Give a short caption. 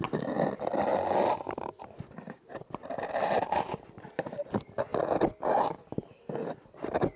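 Sharp carving gouge pushed by hand through the wood, hollowing the bowl of a kuksa: irregular scraping cuts.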